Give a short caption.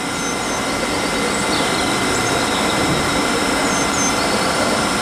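Thameslink Class 700 electric multiple unit (a Siemens Desiro City) moving at the platform.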